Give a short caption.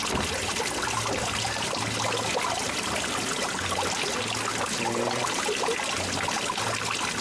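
Water trickling and pouring in thin streams off a mossy stone ledge: a steady running patter of many small splashes.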